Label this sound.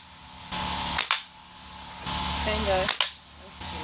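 BB gun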